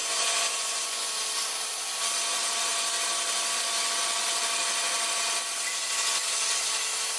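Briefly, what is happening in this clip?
Large band saw ripping lengthwise through a thick timber beam: a steady hiss of the blade in the wood over the machine's hum.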